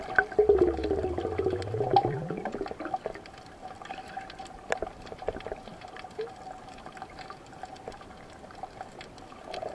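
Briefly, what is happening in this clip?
Underwater sound picked up by an action camera in its waterproof housing.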